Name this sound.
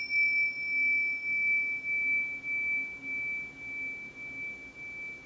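bells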